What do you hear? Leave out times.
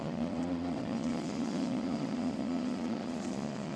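Mercedes-Benz Citaro G C2 NGT articulated natural-gas bus heard on board. Its six-cylinder gas engine rises and falls in pitch several times as the bus accelerates and eases off.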